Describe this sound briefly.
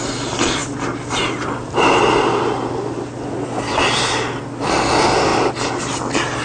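A man eating piping-hot fish cake off a skewer, breathing hard in and out through an open mouth to cool it: a string of separate huffing breaths, with faint chewing.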